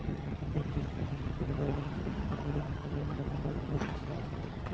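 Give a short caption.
Street traffic with wind buffeting the microphone, a dense low rumble throughout.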